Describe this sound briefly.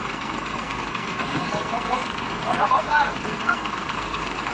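An engine idling steadily, with men's voices talking now and then.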